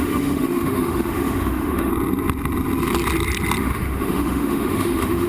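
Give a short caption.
Jet boat running hard through river rapids: a steady rush of engine and churning water.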